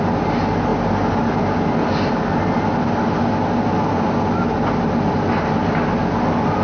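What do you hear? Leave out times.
Steady machinery hum inside a tower crane cab.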